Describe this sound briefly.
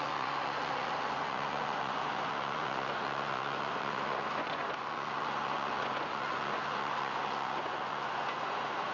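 Steady engine and road noise of a military vehicle driving along, heard from its cab.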